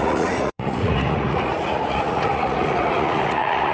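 Jet engines of a formation of military display jets passing, a loud steady roar with a slowly falling whine in it. The sound cuts out for an instant just under a second in.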